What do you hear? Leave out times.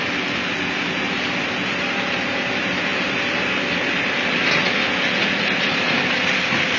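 Hydraulic excavator's diesel engine running steadily under load as its hydraulic attachment works the ground, a continuous mechanical drone with a few sharp knocks now and then.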